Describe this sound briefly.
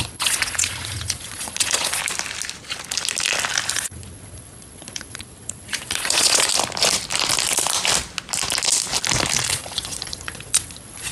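Clear crunchy slime packed with hard gummy bear charms being squished and kneaded by hand, giving off irregular crunches and crackles.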